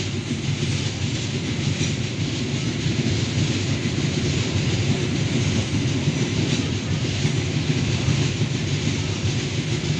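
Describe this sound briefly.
Open coal wagons of a long Babaranjang coal train rolling past at a steady pace, the wheels clicking over the rail joints in a continuous steady rumble.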